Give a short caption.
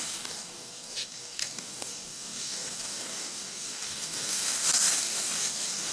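Dry grass and stems rustling close to the microphone as they are brushed by hand.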